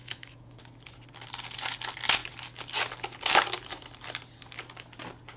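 Trading-card pack's foil wrapper crinkling and being torn open by hand, with the loudest rips about halfway through.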